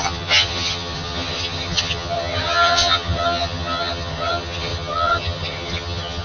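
A husky vocalising in a series of short whining calls: one longer call, then about four short ones, starting about two seconds in. A few sharp knocks come in the first second.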